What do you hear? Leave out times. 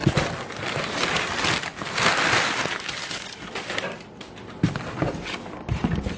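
A cardboard shipping box being unpacked by hand. A blade slits the packing tape.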